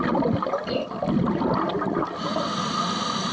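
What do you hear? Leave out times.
A scuba diver breathing through a regulator, heard underwater: long rushes of exhaled bubbles alternate with quieter hissing inhalations, three breaths in all.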